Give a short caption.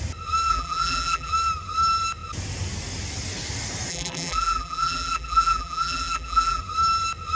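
Steam locomotive hissing steam, a steady rushing noise.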